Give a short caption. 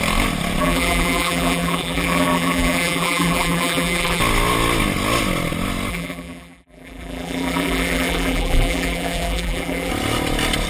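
Dirt bike engine running and revving under the rider, with rocks and gravel clattering beneath the tyres.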